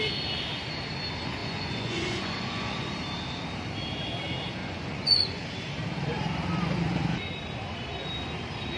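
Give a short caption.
Steady noise of busy road traffic.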